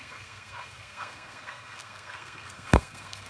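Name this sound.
dog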